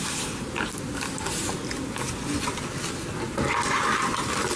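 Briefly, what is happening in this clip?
Paper and packaging being handled.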